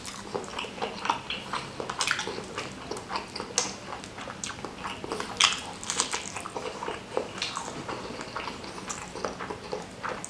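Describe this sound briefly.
Close-miked mukbang eating sounds: wet chewing, smacking and slurping of beef meatballs and rice vermicelli in spicy chili broth, with a fork and wooden spoon now and then clinking on the dish.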